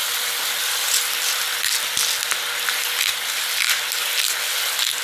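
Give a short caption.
Thin-sliced beef sizzling in sauce on a nonstick griddle, a steady hiss that slowly dies down.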